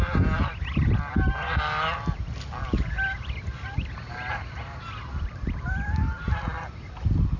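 White domestic geese honking: a series of short calls, with one longer rising call about five and a half seconds in.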